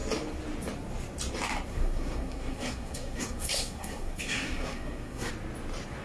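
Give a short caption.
Forks and spoons clinking and scraping on metal serving trays of noodles: many scattered short taps and clicks, with chewing close to the microphone.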